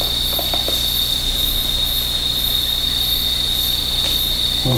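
Night crickets chirping in a steady, unbroken high trill.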